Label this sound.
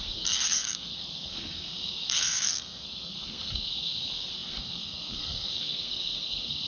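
insects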